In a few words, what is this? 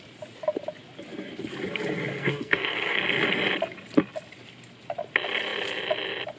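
animal calls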